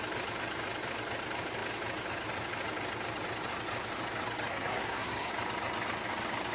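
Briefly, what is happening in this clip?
Hino 500 truck's turbocharged diesel engine running steadily at idle, with the turbocharger's whine over the engine note.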